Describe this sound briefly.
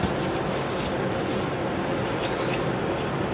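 Yellow plastic cabinet hardware jig with a steel ruler being handled and repositioned against a cabinet door.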